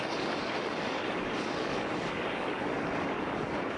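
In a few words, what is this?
wind noise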